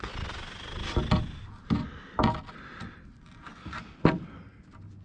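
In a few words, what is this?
impact driver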